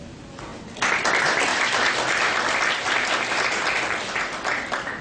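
Audience applauding: the clapping breaks out suddenly about a second in and dies away near the end.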